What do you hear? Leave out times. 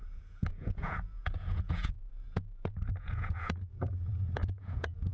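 Low steady rumble of a fishing boat's engine with wind on the camera's microphone, broken by many irregular sharp knocks and rattles.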